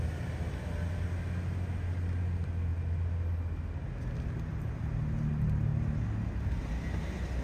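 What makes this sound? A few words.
road traffic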